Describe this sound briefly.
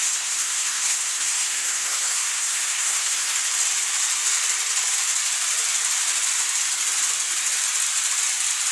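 Model electric trains running on the layout track: the steady, high-pitched whirring hiss of their motors and wheels rolling over the rails.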